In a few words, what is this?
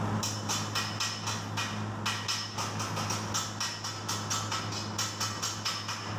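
arc welding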